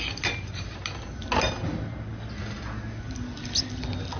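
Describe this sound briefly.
Cutlery and dishes clinking at a table.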